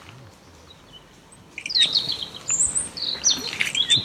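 Wild songbirds singing: after near silence, a string of high chirps and whistles starts about two seconds in, one of them a quick rising note.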